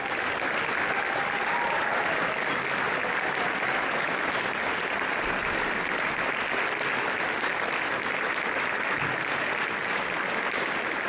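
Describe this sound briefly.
Audience applauding in a hall.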